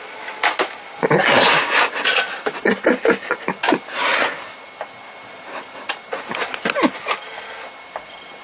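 A cat swatting and pawing at a bag: an uneven run of taps, scuffs and rustles, busiest in the first half.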